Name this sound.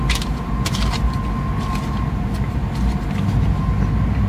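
paper wrapper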